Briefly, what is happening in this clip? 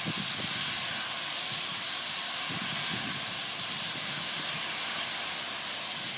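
Steam locomotive letting off steam: about five rhythmic chuffs.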